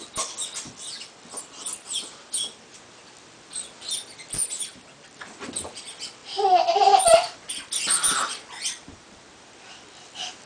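Scattered soft thumps and light taps of a small ball being played with on the floor, with a toddler's brief, wavering high-pitched squeal about six and a half seconds in.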